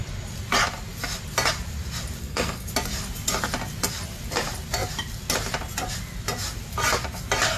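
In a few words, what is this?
spatula stirring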